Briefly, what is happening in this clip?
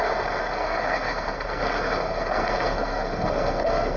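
Lada Niva 4x4 driving through mud toward and close by, its engine and tyres making a steady noisy rush.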